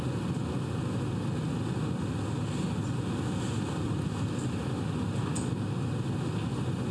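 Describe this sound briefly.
Steady low rumbling background noise with no clear pitch or rhythm, the even hum of a room's ventilation or equipment picked up by the microphone.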